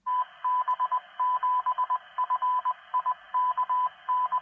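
A 2 m amateur radio repeater's Morse code identification heard through the transceiver's speaker: a tone of about 1 kHz keyed in short and long elements over steady FM receiver hiss. It is the repeater answering, the sign that the 3-watt transmission reached it.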